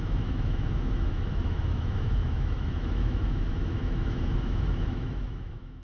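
Steady low rumble of a car driving along a city street: engine and road noise from the moving car. It fades out near the end.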